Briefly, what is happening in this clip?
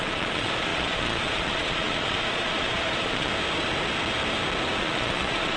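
Electric motor and pusher propeller of a ParkZone Stryker F-27Q RC flying wing, heard close up from a camera mounted on the airframe.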